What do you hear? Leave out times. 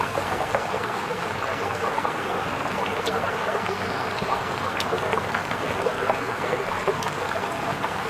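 Shallow creek flowing steadily over stones and pebbles, an even, unbroken babble of water.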